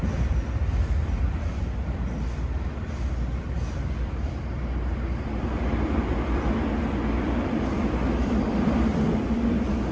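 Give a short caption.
Interior of a MARTA rapid-transit rail car in motion.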